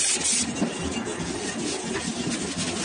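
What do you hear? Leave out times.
Aerosol spray-paint can spraying in several short hissing bursts.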